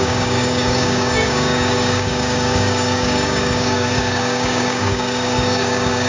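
Valtra A93 tractor's diesel engine running under load, driving an Agrimaster KP2600 flail mower through the PTO as it cuts tall grass. A steady drone with a constant hiss of the spinning flails and cut grass.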